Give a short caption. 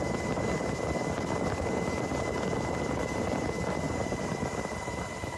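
Coast Guard helicopter in flight, heard from inside the cabin.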